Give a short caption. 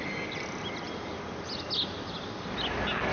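Outdoor street ambience.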